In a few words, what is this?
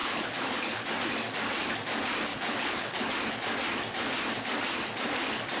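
casting machine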